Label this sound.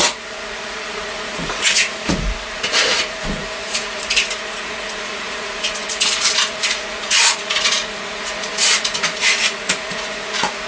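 trowel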